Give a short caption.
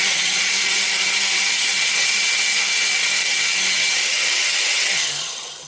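Countertop blender running steadily at full speed with a constant motor hum.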